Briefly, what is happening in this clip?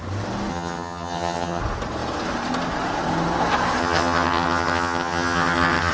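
Tow truck's engine revving under load while the truck, stuck in snow and ice, strains to move.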